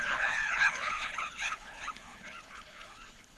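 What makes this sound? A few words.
dogs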